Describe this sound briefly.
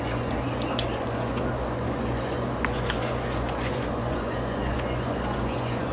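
Close-up chewing of beef and rice.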